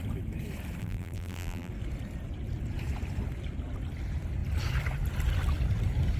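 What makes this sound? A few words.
wind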